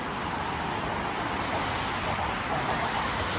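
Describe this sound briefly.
Steady road traffic noise from cars crossing a bridge roadway: a continuous hum of tyres and engines with no single vehicle standing out.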